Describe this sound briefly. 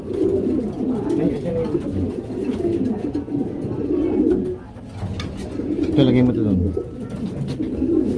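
Many domestic pigeons cooing continuously, their calls overlapping into a steady chorus.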